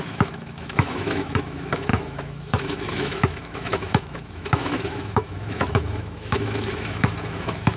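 A basketball dribbled on asphalt, bouncing at a steady pace of about one and a half bounces a second.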